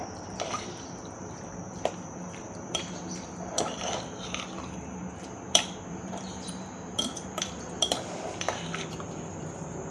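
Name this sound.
fork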